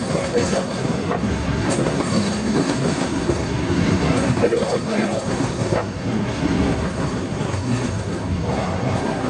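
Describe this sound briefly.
Freight train of hopper cars rolling past, a steady rumble and clatter of wheels on rail.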